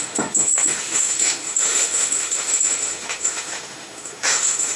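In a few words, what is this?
paper rustling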